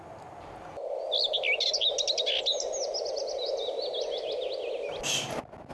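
Birds chirping in quick runs of short, high calls over a steady background hum, coming in about a second in and cutting off abruptly near the end, followed by a brief burst of noise.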